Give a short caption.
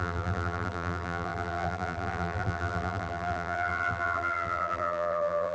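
5000 W 72 V e-bike hub motor whining steadily at full-throttle top speed over a low rumble.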